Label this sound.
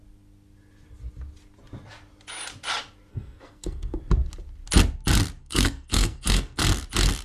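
cordless drill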